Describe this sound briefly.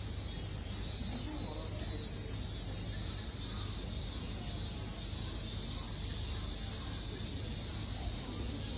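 Cicadas buzzing in a steady, high-pitched summer chorus, with faint voices of people in the background.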